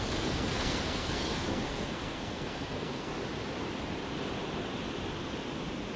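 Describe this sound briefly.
Ocean surf breaking and washing over a rock jetty, with wind rumbling on the microphone.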